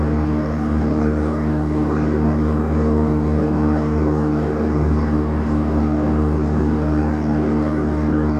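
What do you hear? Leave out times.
Van's RV-7A's piston engine and propeller running steadily in flight, heard from inside the cockpit as a loud, even drone.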